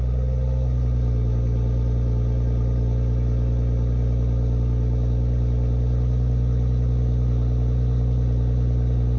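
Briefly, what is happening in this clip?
BMW M340i's 3.0-litre turbocharged straight-six cold-starting through a Mastery of Art & Design catback exhaust with downpipe.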